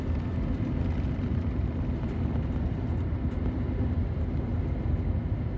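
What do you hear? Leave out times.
Airbus A320 jet engines at takeoff power, heard from the cabin over the wing: a loud, steady engine noise with a deep rumble as the airliner leaves the runway and climbs.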